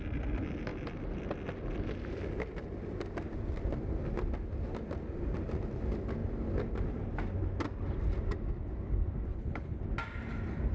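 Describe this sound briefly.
Skateboard wheels rolling over rough asphalt: a steady low rumble with frequent small clicks and ticks from the grit.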